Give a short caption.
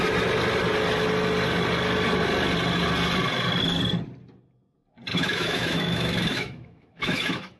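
A corded Milwaukee Sawzall reciprocating saw cutting sheet metal on a Chevy truck door bottom.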